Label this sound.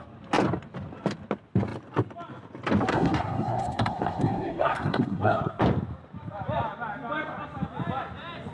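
car door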